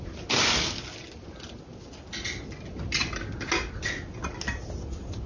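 Metal can clanking against a metal stew pot as kidney beans are tipped in, with one sharp clank about half a second in, then a few fainter clicks of cans being handled.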